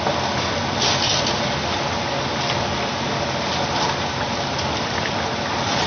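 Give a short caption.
Deep-fryer oil sizzling under a steady hum of background noise.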